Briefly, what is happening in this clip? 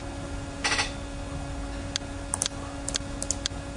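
Scattered clicks of a computer mouse and keyboard during drafting work.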